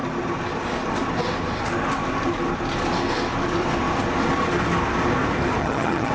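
Zecca–Righi funicular car running along its narrow-gauge track, heard from the driver's cab: a steady rolling rumble with a faint steady hum and a few light clicks.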